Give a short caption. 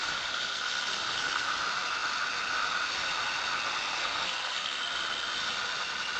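Angle grinder with a cutting disc slicing through a cast-iron lathe bed.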